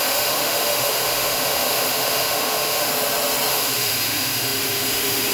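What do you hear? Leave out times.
Carpet-cleaning extraction machine's vacuum running steadily as its hose-fed wand is worked over a mattress.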